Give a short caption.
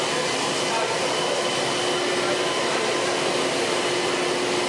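Haas VF-2 vertical machining center running a job behind its enclosure doors: a steady hiss of flood coolant spraying over the work.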